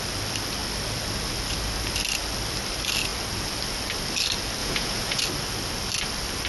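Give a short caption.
Kitchen scissors snipping out the backbone of a small split-open dace, a series of faint, irregularly spaced clicks as the blades cut through the bone.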